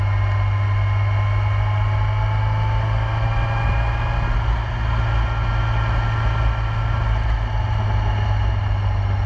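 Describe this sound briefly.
2008 Yamaha YZF-R1's inline-four engine running steadily at highway cruising speed.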